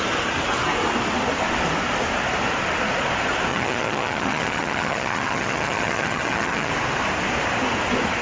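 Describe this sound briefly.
Waterfall and rocky mountain stream rushing, a steady noise of falling and tumbling water.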